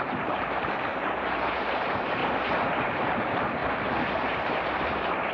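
Audience applauding, a steady, even clatter of many hands clapping.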